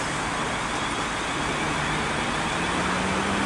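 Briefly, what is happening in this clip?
A Class 444 Desiro electric multiple unit, two units coupled, accelerating away past the platform: a steady rumble of wheels on rail.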